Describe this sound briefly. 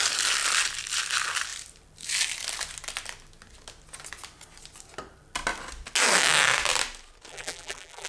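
Paper and a thin plastic sheet being handled.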